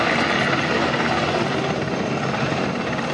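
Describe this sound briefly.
Military transport helicopter, an NH90 Caïman, with a steady rotor and turbine noise as it comes in low, hovers and settles on the ground with its rotor still turning.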